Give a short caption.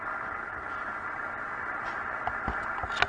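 Amateur radio receiver audio: a steady hiss cut off above the voice range.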